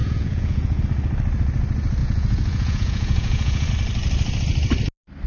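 Motorcycle engine idling steadily, a low even rumble. The sound cuts out completely for a moment near the end.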